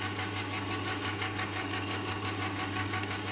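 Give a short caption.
Electric can opener running steadily, its motor humming with a fast, even pulse as it cuts round the lid of a shallow pie tin.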